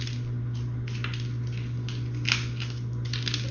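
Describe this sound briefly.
A kitchen knife cutting food on a cutting board.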